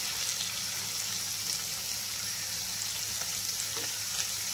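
Masala-coated paneer pieces shallow-frying in hot oil in a small kadai: a steady sizzle with a few faint scattered crackles as the pieces brown.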